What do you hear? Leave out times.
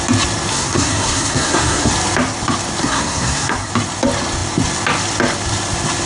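Garlic, ginger and onion sautéing in coconut oil in a nonstick frying pan, with a steady sizzle as the onions begin to caramelize.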